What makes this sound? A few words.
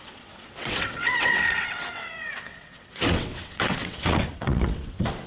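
rooster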